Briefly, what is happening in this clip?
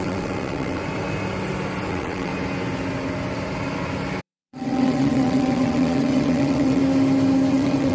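John Deere self-propelled forage harvester running steadily while chopping maize, a loud unbroken drone with a strong low hum.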